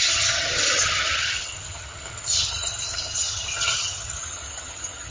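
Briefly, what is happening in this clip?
Batter-coated snake gourd slices sizzling as they are dropped into hot oil for deep frying.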